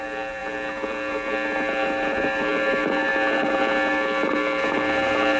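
A steady hum of several held tones, slowly growing louder, with faint ticks in its second half.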